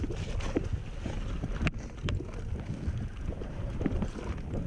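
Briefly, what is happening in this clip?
Wind rushing over a GoPro's microphone as a mountain bike rides down a dirt singletrack, with a low rumble from the tyres and frequent short clicks and rattles from the bike over the rough ground.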